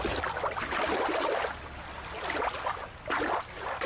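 Shallow water splashing and sloshing as a toy orca is pushed through it by hand. There is a short burst about three seconds in, and a loud splash near the end.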